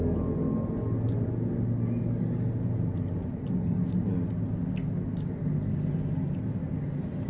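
Steady low rumble of road traffic, with cars passing close by and a few faint clicks on top.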